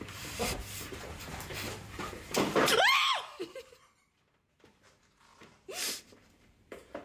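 A person's voice: a short, loud cry about two and a half seconds in, its pitch rising and then falling, over a low steady hum that stops right after it.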